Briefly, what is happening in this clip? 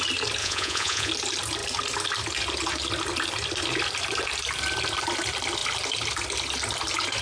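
Water from a fountain spout and a filter outlet pouring and splashing steadily into a small garden fish pond, over a steady low hum.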